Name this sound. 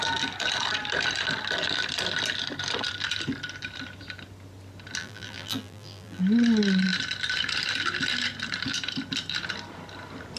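spoon in glass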